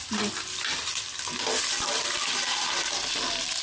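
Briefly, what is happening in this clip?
Sliced onions sizzling in hot oil in a steel pot, just tipped in for a tadka. A metal ladle clinks and scrapes against the pot as they are stirred.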